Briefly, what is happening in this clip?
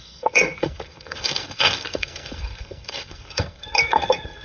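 Hands washing in a plastic basin of water.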